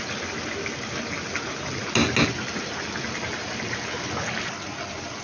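Sauce simmering in a frying pan around two fish roe sacs, a faint steady bubbling. About one and a half seconds in come two sharp knocks in quick succession.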